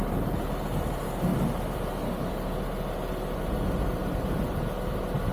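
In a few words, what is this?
electric motorcycle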